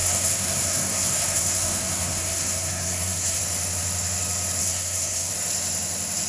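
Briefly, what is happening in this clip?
Norfolk Southern GE diesel-electric freight locomotives, led by ES44AC 1065, passing close by under power.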